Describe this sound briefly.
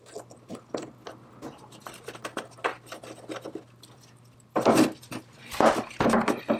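Small steel and cast-iron belt lacer parts clinking and clicking against each other as they are fitted together by hand, with occasional knocks as pieces are set down on a wooden bench; irregular taps with a few louder clacks, over a faint steady hum.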